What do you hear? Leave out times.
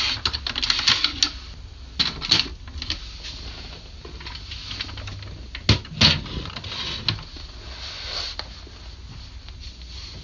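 Hard plastic toy-robot parts being handled and fitted together: scattered sharp clicks and clacks.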